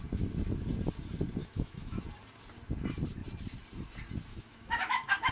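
Refrigerant gas hissing and fluttering out of an open copper tube as a refrigerator's sealed system is flushed to blow out carbon, with the valve partly closed. Over the last second a small dog yaps several times in quick succession.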